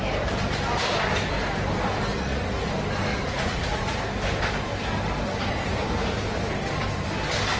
budapest, blaha lujza tér, supermarket
inside an hungarian, german supermarket, crowded with trolleys passing bye
international city scapes and social ambiences